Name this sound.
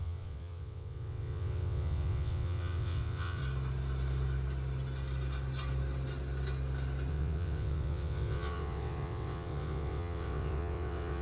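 road roller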